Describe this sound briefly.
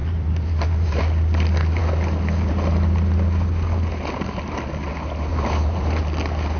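Paper bag of dry Quikrete concrete mix crinkling and dry mix scraping and pattering into a fence-post hole as it is poured and worked by hand, in irregular crackles and scrapes. Under it runs a steady low hum, like an idling engine.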